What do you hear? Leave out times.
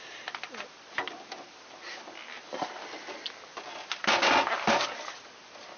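Handling noise: rustling and scattered clicks as the camera is carried and things are moved about.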